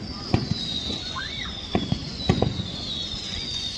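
Fireworks display: shells bursting in sharp bangs at irregular intervals, several high whistles overlapping, each gliding slowly down in pitch.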